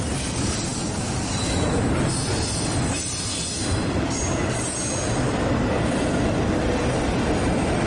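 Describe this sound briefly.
Intermodal freight train rolling past, its wheel flanges squealing on the rail in thin high tones that come and go over a steady rumble of wheels and cars.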